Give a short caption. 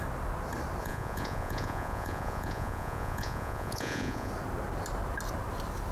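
A hammer striking a metal punch held against the old camshaft seal in its housing to drive the seal out.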